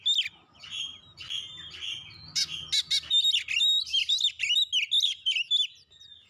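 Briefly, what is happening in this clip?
Oriental magpie-robin (kacer) singing loudly.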